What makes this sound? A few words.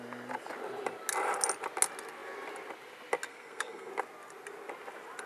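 carabiners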